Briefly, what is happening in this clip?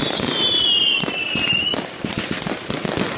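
Fireworks going off close by in a dense barrage of bangs and crackling.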